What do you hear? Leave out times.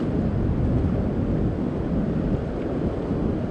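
Ocean surf washing and breaking over a rock platform, with wind buffeting the microphone in a steady low rumble; the wash swells louder several times as waves come in.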